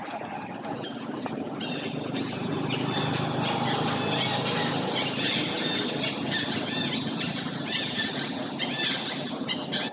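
A troop of monkeys squealing and squawking, many high-pitched calls overlapping, loudest in the middle and stopping abruptly near the end.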